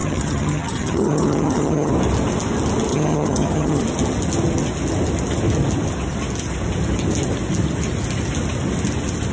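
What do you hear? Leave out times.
Heavy thunderstorm rain pouring down, a steady hiss with the patter of drops striking hard surfaces.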